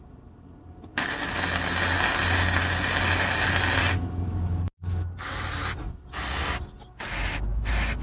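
Gasless flux-core MIG welding arc, tack welding steel: one weld of about three seconds starting a little over half a second in, then a run of about six short tack bursts, each around half a second long.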